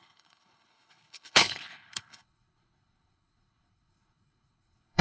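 Two shotgun shots, one about one and a half seconds in and one near the end, each a sudden loud crack that dies away quickly, with a shorter sharp crack just after each.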